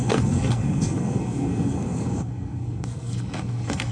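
A steady low rumbling hum with a few sharp clicks and taps of plastic food packaging being handled; the loudest click comes just after the start, with more near the end.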